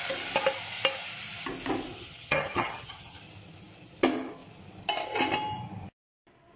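Hot tadka poured from a steel ladle onto sarson ka saag in an aluminium pot, sizzling loudly and dying away over a few seconds, with small clinks of the ladle against the pot. Near the end a metal lid clatters onto the pot, ringing briefly.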